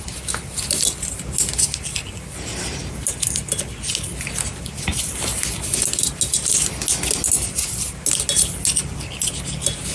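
Metal knitting needles clicking and tapping against each other as knit stitches are worked. The clicks come faint and irregular and bunch together in the second half.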